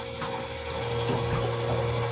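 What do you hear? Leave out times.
Echo Tec watermaker's electric pumps starting up as it is commissioned.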